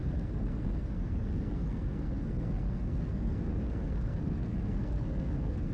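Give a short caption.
Steady, loud cabin noise of a jet airliner rolling down the runway just after touchdown, engines and wheels heard from a window seat inside the cabin.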